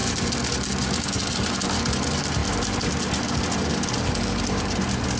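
Wet hand-mixed cement sliding and pouring out of a plastic five-gallon bucket into a hole in a concrete floor, a steady, dense gritty crackle of many small ticks.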